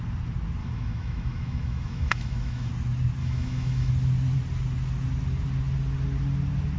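A 6-iron strikes a golf ball: one sharp click about two and a half seconds in. Under it runs a steady low engine drone, strongest around the middle and fading out near the end.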